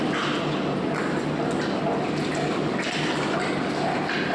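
Water lapping in short, irregular splashes at the surface, over a steady low hum, with one sharp knock near the end.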